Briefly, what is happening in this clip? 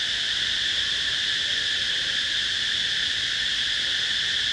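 Steady, unbroken chorus of insects: a high, shrill drone that holds the same level without rising or falling.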